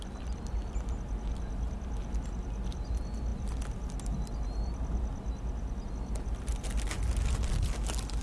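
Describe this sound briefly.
Low, steady rumble of a distant approaching diesel freight train, with scattered crackles and faint short high chirps.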